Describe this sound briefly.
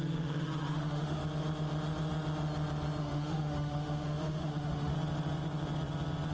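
Quadcopter drone's motors and propellers running with a steady hum.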